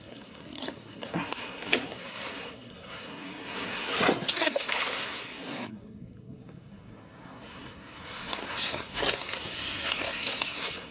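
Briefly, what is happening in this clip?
Water lapping against a kayak hull, with clicks, knocks and rustling from hands handling a small tautog just caught.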